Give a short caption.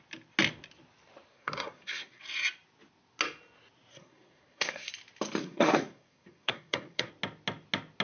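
Hand tools working on a wooden flintlock rifle stock: irregular rubbing and scraping strokes with scattered clicks.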